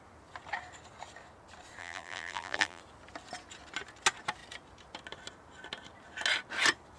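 Folding camp table being assembled by hand: the tabletop panel rubbing and scraping against the folding leg frame, with several sharp clicks and knocks as the parts are fitted together, two of them close together near the end.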